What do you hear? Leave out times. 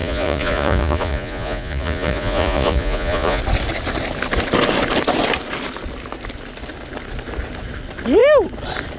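Specialized Enduro 29 mountain bike rolling down a dry dirt-and-rock trail.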